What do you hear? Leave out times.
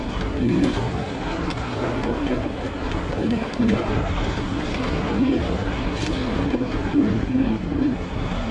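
Beta 300RR two-stroke dirt bike engine under way on a trail.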